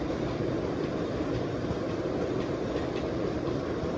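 Loaded sugarcane bins rolling past on narrow-gauge cane railway track: a steady rumble of steel wheels on rail, with occasional faint clicks from the rail joints.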